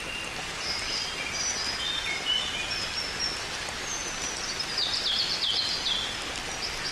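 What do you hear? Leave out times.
Several birds chirping and trilling on and off, with short high calls and quick rattling trills over a faint steady hiss.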